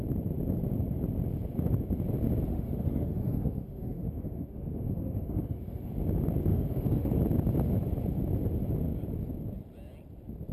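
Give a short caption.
Wind rushing over the microphone during a paraglider flight.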